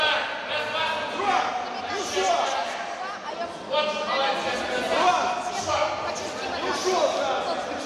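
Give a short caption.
Voices calling out in a large, echoing sports hall, with a few sharp thumps from blows or feet landing on the mat.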